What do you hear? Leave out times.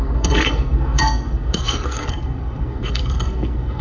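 Metal spoon clinking and scraping against a ceramic soup bowl while a person eats and chews soup.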